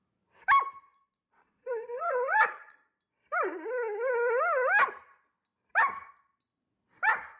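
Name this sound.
dog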